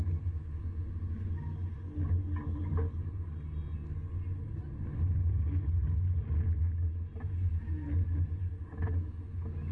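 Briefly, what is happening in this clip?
Fishing boat's engine running steadily with a low drone, with a few sharp knocks and clatters from gear on the deck.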